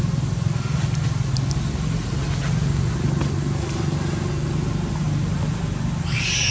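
A steady low motor drone, with a short hissing burst near the end.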